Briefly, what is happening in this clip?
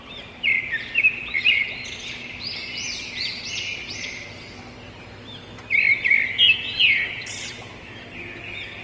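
Birds chirping and singing in short scattered calls.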